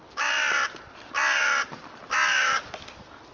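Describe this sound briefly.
Crows cawing.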